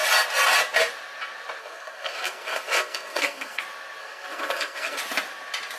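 Aluminium mess tin lid scraping and clattering as it is fitted onto the tin, with a sharp metal clack about a second in. Then two spells of lighter scraping as a hand works the lid into place.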